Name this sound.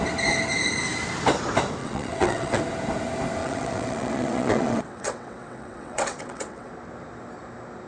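train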